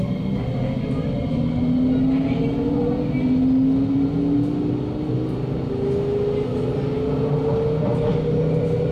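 Kawasaki Nippon Sharyo C751B train's traction motors whining as it accelerates away from a station, heard inside the car. Several tones climb steadily in pitch over a low hum: the strong "robotic" motor sound of this car.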